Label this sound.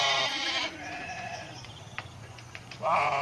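sheep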